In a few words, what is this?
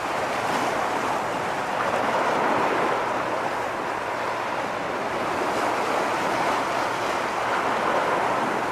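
waves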